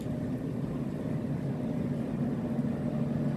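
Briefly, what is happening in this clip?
Class 73/9 electro-diesel locomotive hauling a departing test train.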